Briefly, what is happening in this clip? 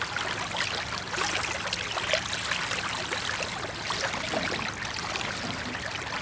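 Small waves lapping and trickling at the water's edge: a steady, irregular splashing wash.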